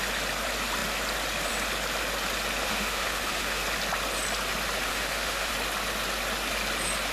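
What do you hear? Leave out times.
Shallow stream running in a thin sheet and small cascades over a flat bedrock slab, a steady rush of water.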